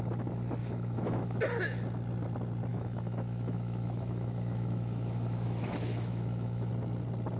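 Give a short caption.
Chevrolet D20 pickup's diesel engine running steadily under load as the loaded truck climbs a long hill, with wind and road rush over the open microphone.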